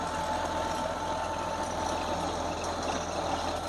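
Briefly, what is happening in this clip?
Massey Ferguson 9000 tractor's diesel engine running steadily under load, driving a Jadhao Layland CME-1800 rotavator as it tills dry soil.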